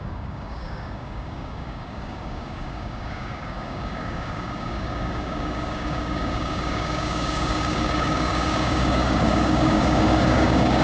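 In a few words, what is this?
truck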